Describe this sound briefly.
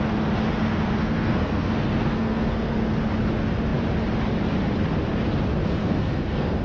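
Snowmobile engine running at a steady cruising speed under a constant rushing noise.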